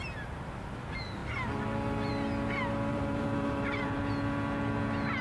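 Steady road and engine noise while riding in an open-sided vehicle, with a series of short high falling chirps. About one and a half seconds in, a vehicle horn sounds one long, steady blast that lasts about four and a half seconds.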